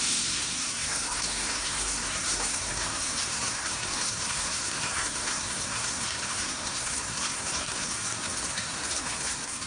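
Ground beef and onions sizzling faintly in a cast-iron skillet, a steady crackle of small pops that sets in about a second in.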